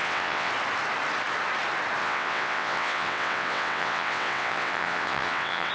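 Audience applause in a large conference hall, a steady dense clapping that begins to fade near the end.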